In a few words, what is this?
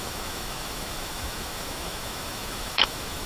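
computer mouse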